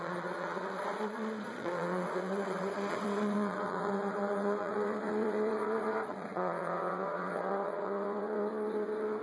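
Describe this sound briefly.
Race car on a hill-climb run, engine revving hard as it accelerates up past and away.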